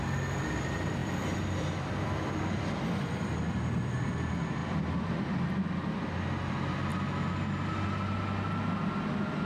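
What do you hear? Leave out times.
ET122 diesel railcar's engine working as it pulls away from a platform inside a rail tunnel, its low note climbing as it gathers speed. A faint rising whine joins it later, and the engine stays loud throughout as the sound carries down the tunnel.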